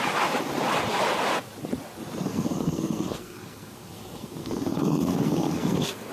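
A Beabull dog breathing noisily through its nose with a tennis ball held in its mouth, in two spells, the second one lower and heavier. A single sharp click comes about one and a half seconds in.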